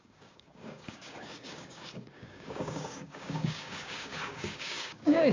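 Cloth rubbing paste wax onto the underside of a wooden table-saw crosscut sled in quick back-and-forth strokes, waxing it so it slides with less friction. A brief falling tone sounds near the end.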